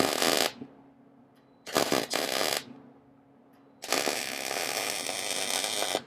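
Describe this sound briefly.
Electric arc welding in four short bursts.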